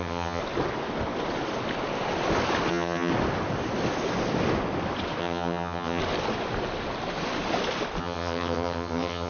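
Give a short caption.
Kayak running a river rapid.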